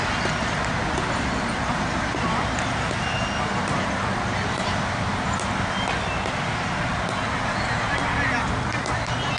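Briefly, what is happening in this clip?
Open-field ambience between deliveries at a cricket match: faint, indistinct voices of players over a steady low rumble, with scattered small clicks.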